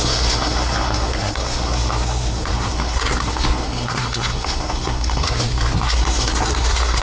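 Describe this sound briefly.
Shop interior ambience.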